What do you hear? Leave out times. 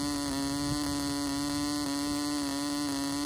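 Clanford Clan 0.24 cc model diesel engine running steadily at high speed on a Cox 5x4 propeller, giving a high-pitched buzz.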